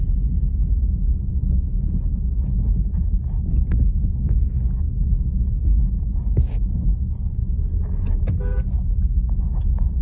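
Car engine and tyre noise heard from inside the cabin, a steady low rumble, with scattered faint clicks. About eight and a half seconds in comes one short pitched tone.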